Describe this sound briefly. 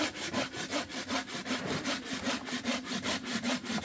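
Hand saw cutting through a dry, weathered tree branch in fast, even back-and-forth strokes.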